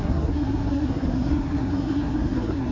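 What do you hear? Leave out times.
Optare Solo single-deck bus's diesel engine and drivetrain heard from inside the saloon while driving.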